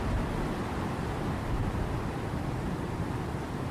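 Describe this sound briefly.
Steady rushing wind, loud and even throughout.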